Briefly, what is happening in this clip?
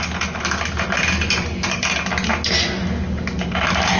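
Long fingernails tapping and scratching on a plastic cushion hairbrush and flicking its bristles, a fast, irregular run of small clicks.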